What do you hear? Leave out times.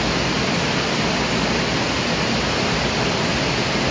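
Steady, even rushing of water from an indoor rock-pool water feature, with no breaks or changes.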